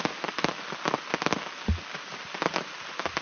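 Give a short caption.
Rain falling steadily, drops striking a surface as a stream of irregular sharp ticks over a constant hiss.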